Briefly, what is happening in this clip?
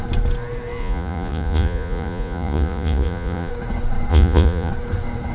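Electric stand mixer running steadily with a motor hum, its beater mashing banana chunks into the batter.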